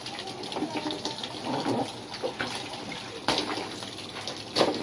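Water running into a washtub that holds a soaked blanket, with sloshing as it is trodden and handled. There are a couple of sharper splashes around the middle and near the end.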